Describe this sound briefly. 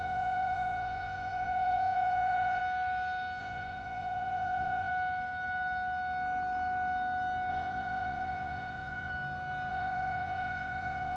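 Federal Signal 2001-130 outdoor warning siren holding one steady tone at full pitch. It does not swell and fade the way a turning siren does, because its rotation is broken and the horn stays pointed one way.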